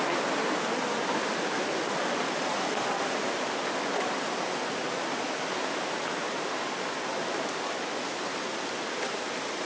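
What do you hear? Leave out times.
Inner-city street ambience: a steady hiss of distant traffic with faint, indistinct voices.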